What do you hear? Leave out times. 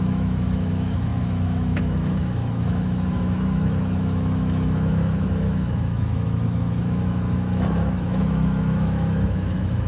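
Can-Am Maverick Sport X RC side-by-side's Rotax V-twin engine running as it drives a dirt trail, its pitch rising and falling with the throttle. A few sharp clicks are heard over the engine.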